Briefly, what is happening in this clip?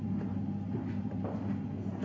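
A steady low background hum.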